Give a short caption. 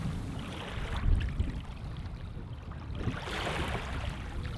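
Wind buffeting the microphone over choppy open water.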